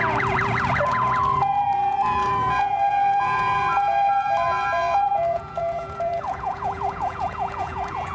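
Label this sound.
siren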